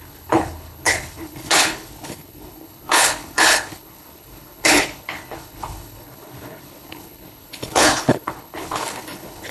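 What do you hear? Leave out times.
Crispy pata, a deep-fried pork leg, being eaten by hand: a string of about ten sharp crunches and clicks, spaced unevenly, as the crackling fried skin is broken off and chewed over a metal tray.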